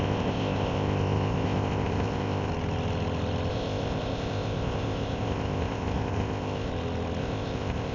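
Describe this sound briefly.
Lawn mower engine running steadily at working speed.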